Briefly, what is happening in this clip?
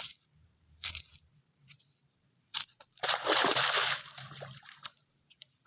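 Spade digging into wet mud.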